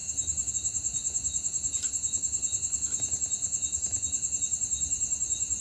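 Crickets chirping in a steady, rapidly pulsing high-pitched trill, with a few faint scratches of a pen writing on paper.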